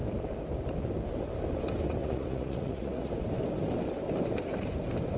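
Bicycle tyres rolling over an unpaved, leaf-strewn road, a steady low rumble with a few faint scattered clicks.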